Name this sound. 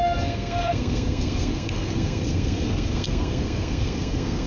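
laugh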